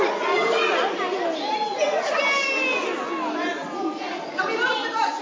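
Many children's voices at once, an audience chattering and calling out over each other in a large hall.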